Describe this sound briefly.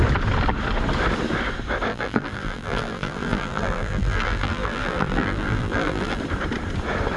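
Wind buffeting the microphone and mountain bike tyres rolling fast over a dirt trail, with many short knocks and rattles from the bike over bumps and jumps.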